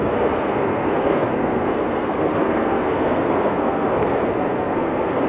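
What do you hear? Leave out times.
Loud, steady roar of an erupting volcanic vent throwing up a lava fountain.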